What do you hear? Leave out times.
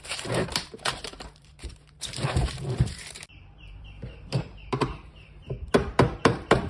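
A flat screwdriver prising and knocking at the glued plastic lid of a LiFePO4 battery case, giving many sharp knocks and plastic cracks as the lid is levered free.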